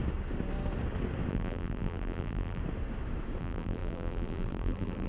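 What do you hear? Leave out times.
Motorcycle at highway speed: a steady rush of wind and road noise with the engine running underneath, even and unbroken throughout.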